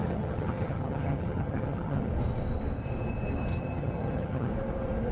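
Cabin sound of a Yutong ZK6110HGV city bus under way: its Yuchai YC6G220P-30 six-cylinder diesel running, with a steady low rumble of engine and road noise. A few short high-pitched squeals come about halfway through.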